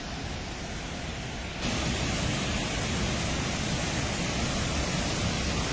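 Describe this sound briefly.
A wide waterfall in full flood gives a steady, dense rush of pouring water.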